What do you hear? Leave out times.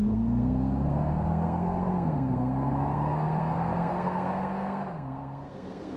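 2015 Cadillac CTS-V Coupe's supercharged 6.2-litre LSA V8 heard through its dual exhaust.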